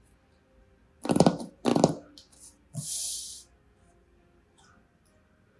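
Hands handling a cardboard shipping box: two short, loud pats on the cardboard about a second and a half and one and a half seconds in, then a brief brushing hiss of hands sliding over its surface.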